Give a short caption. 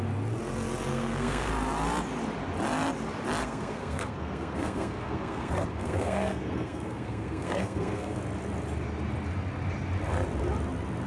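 Monster truck supercharged V8 engines running and revving, with the engine pitch sweeping up and down several times as the throttle is worked.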